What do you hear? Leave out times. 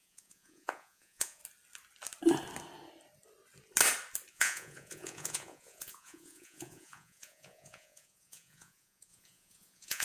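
Cooked lobster shell being cracked and pulled apart by hand, in several sharp crackling bursts.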